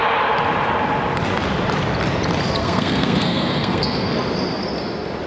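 Basketball bouncing on a wooden gym floor during play, under a steady din of voices.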